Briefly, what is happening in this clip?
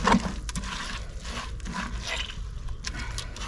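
Hand rubbing mashed pomegranate seeds back and forth over a perforated metal strainer in an aluminium pot, giving irregular wet scraping strokes as the juice is pressed out. A low steady rumble runs underneath.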